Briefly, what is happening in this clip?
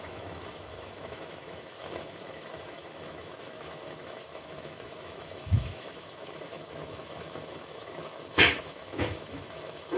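A pot of pork adobo with broccoli and green beans simmering faintly over a steady hum, with a few sharp clicks and knocks.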